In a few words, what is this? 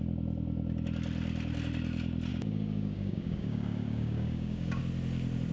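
car engine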